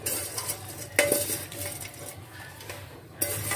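Wooden spatula scraping dry-roasted whole spices (star anise, cinnamon bark, coriander seeds) across a metal pan, the spices rattling as they slide out. There are a few strokes, with a sharp knock about a second in.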